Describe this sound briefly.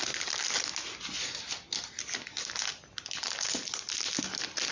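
Clear plastic packaging sleeve crinkling and rustling in repeated bursts as it is handled and cut open with scissors.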